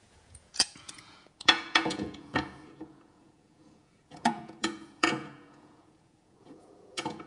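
Adjustable spanner clinking and scraping on the float valve's brass back nut as it is tightened on the cistern, in four short clusters of metallic clicks and taps with pauses between.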